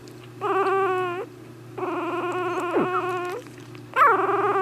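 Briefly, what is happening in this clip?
Newborn miniature dachshund puppy crying.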